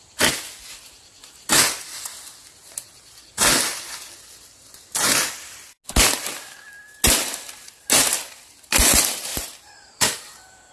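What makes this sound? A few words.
brush cutting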